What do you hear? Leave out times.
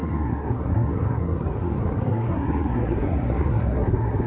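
Cars passing on a nearby road over a steady low rumble.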